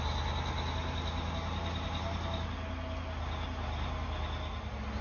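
An old lorry's engine running under way, heard from inside the cab: a steady low drone with a thin high whine over it that fades out about four seconds in.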